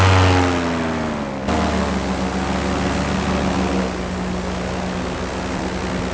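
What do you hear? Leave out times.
Paramotor engine and propeller running in flight.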